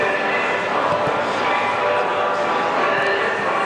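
Many overlapping voices, indistinct shouts and chatter, at a steady level with no single voice standing out.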